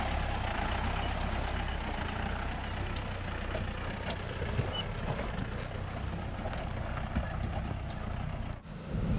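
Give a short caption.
Mahindra Bolero 4x4's turbo engine running steadily under load as the vehicle crawls up a rocky dirt trail, with scattered small clicks of stones under the tyres.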